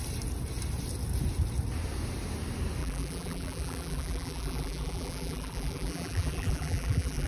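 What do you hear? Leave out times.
Garden hose spray nozzle hissing as it sprays water over potted plants, under heavy wind rumble buffeting the microphone.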